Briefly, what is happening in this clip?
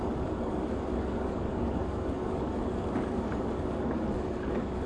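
Steady in-cabin road noise of a Ford Crown Victoria driving on wet pavement in the rain: tyre hiss and running noise.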